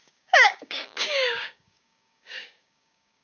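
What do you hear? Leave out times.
A person's hayfever sneezing fit: about ten sharp sneezes in quick succession, some in close pairs, each ending in a falling cry, with short quick breaths between them. The sneezes are brought on by an allergy to pollen.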